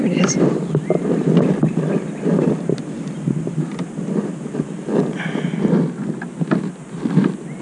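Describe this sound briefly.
Irregular knocks, taps and rustles of a bream being handled and unhooked in a rubber landing net resting on a plastic kayak.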